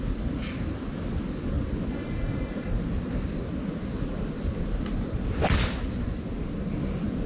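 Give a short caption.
A 2 hybrid golf club striking the ball off the tee.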